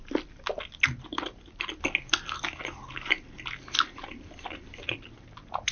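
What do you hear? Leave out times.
Close-miked chewing and biting of roast chicken: a steady run of many short, irregular mouth clicks.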